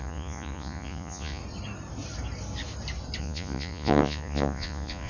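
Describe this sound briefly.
Background ambience of small birds chirping and insects trilling, steady throughout.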